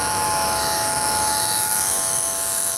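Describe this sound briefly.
Electric dog-grooming clippers running with a steady, even hum.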